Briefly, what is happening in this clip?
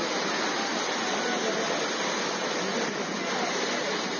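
Athirapally Falls, a large waterfall plunging down a rock face into its pool: a steady, even rush of falling water.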